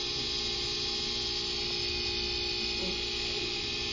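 Shop air compressor running with a steady hum, pressurising the car's air-conditioning lines toward 300 psi for a leak test.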